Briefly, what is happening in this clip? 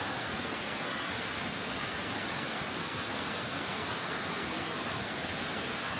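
Floodwater pouring over a construction embankment: a loud, steady, even rush of water.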